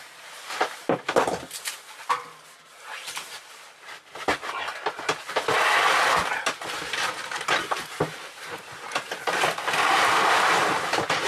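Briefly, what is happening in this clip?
Kindling being chopped with a small blade.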